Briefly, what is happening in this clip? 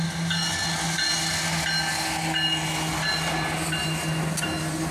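CSX diesel locomotives passing with a steady low drone.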